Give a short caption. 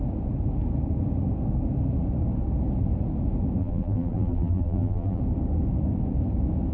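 Steady low rumble of highway driving: tyre and engine noise from a moving vehicle running alongside semi trucks, with no distinct events.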